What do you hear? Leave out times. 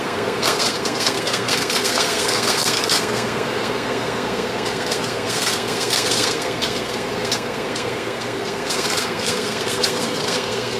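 Steady low room hum, with light rustling of hands handling cards and supplies on a table, coming and going a few times.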